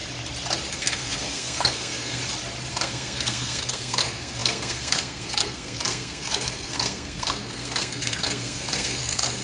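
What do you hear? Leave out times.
LX1132F-14GG computerized flat knitting machine running: a steady hum under a continuous run of sharp clicks and clacks from the carriage and needles as it knits.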